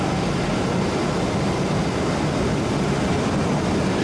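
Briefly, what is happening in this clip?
Jet airliner engines running, a steady loud noise that holds level throughout.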